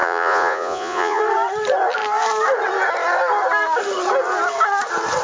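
A pack of Gascon Saintongeois hounds baying together, many voices overlapping, starting suddenly a moment in: the hounds in full cry on a wild boar.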